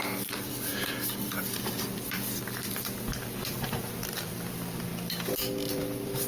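Scattered light clicks and scrapes of metal and polymer as a tight-fitting drop-in quad-rail handguard is tugged and worked on an AR-15-type rifle, not yet coming free. A steady low hum runs underneath.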